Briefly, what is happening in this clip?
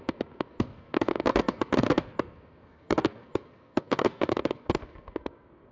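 Aerial firework shells bursting in rapid salvos, each salvo a dense cluster of sharp bangs and crackles.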